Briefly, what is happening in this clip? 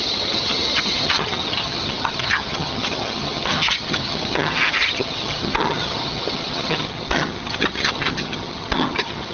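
Cleaver chopping a cooked chicken, bones and all, on a thick round chopping block: a long run of sharp, irregularly spaced knocks. A steady high-pitched buzz runs underneath.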